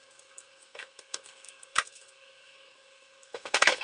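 Small metal parts of a TBI throttle body clicking and clinking as they are handled on a workbench: scattered light clicks, one sharper click about halfway, then a louder jangling clatter near the end.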